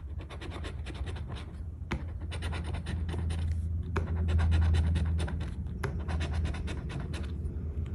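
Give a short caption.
Coin scraping the coating off a $2 paper scratch-off lottery ticket: fast, fine scratching in runs with a few short pauses. The coating is rough and takes hard scratching.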